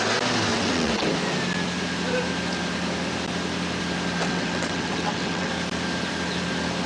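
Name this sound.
passing car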